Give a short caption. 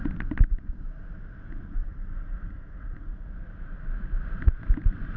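Wind rushing over an action camera's microphone and snow hissing underfoot during a fast downhill run through powder, broken by several sharp knocks from bumps and the camera mount.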